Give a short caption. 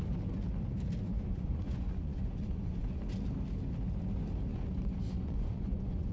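Steady, loud low rumble in the cabin of an Airbus A320 rolling along the runway after touchdown, with a few faint clicks.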